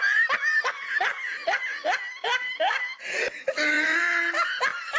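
A person laughing: a quick run of short rising 'ha' sounds, then a longer drawn-out note in the second half.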